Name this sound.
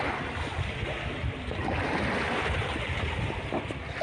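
waves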